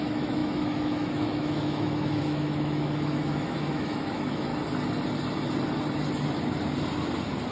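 Roller coaster chain lift running steadily as the B&M wing coaster's train is hauled up the lift hill: the drive hums and the chain rattles evenly. The hum stops near the end.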